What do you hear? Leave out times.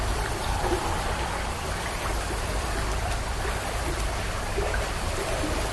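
Steady rushing noise like running water, over a low rumble.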